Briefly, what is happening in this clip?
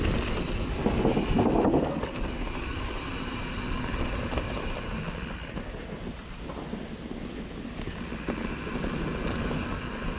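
Mountain-bike riding on a dirt trail: wind buffeting the camera microphone over rumbling, rattling tyre and trail noise.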